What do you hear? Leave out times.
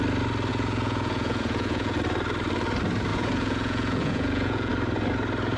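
Single-cylinder four-stroke engine of a KTM EXC 500 enduro dirt bike running steadily.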